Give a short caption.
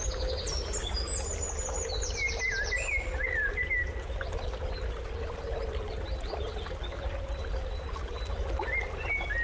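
Birds chirping and trilling over a steady background hiss, a nature ambience bed.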